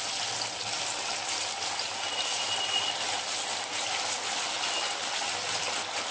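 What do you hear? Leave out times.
Marinated chicken pieces deep-frying in hot oil in a kadai: a loud, steady sizzle and crackle that starts suddenly as the pieces go in and eases a little over time.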